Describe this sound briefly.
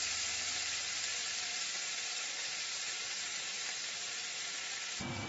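Cheese toast and a slice of brisket sizzling in a ceramic frying pan.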